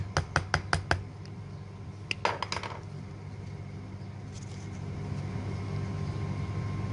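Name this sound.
metal clinking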